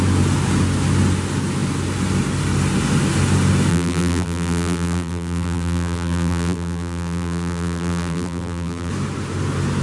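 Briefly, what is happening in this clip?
Steady low hum of boat machinery running.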